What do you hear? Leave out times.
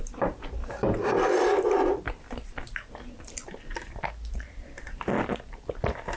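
Close-miked eating sounds: chewing soft crepe cake and cream.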